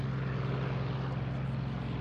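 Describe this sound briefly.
Curtiss P-40E Kittyhawk's Allison V-12 piston engine running at full power, a loud steady drone as it takes off and climbs away.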